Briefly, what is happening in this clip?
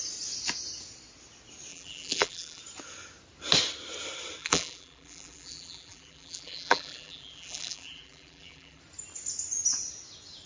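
Scattered sharp clicks and knocks.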